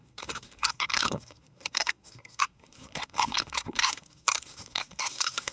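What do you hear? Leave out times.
Flat-pack metal garage shelving kit being unpacked from its cardboard box.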